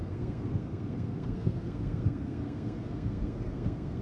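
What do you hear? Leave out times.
Automatic tunnel car wash heard from inside the car: a steady low wash of machinery and water noise.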